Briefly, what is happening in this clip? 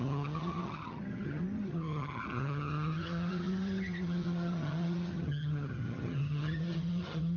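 Rally cars drifting one after another around barrels.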